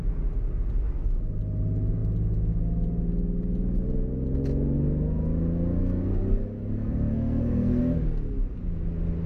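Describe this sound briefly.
Toyota Supra's inline-six engine heard from inside the cabin.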